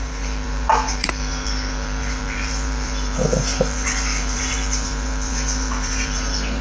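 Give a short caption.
Steady electrical mains hum on the recording.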